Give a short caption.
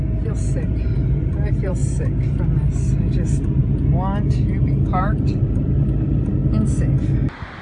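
Steady low drone of a van's engine and road noise heard inside the cab.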